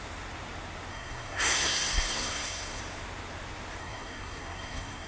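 A person's breath blown out close to the microphone, starting suddenly about one and a half seconds in and fading over about a second and a half, over a low steady hum; a few faint clicks near the end.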